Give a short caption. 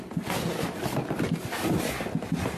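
Cardboard box being opened by hand: packing tape and cardboard tearing, with irregular rustling, scraping and knocking of the box flaps.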